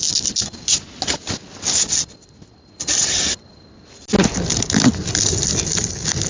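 A machete chopping through leaf stalks while large fresh leaves are torn, handled and bundled: a run of short rasping, tearing and rustling strokes.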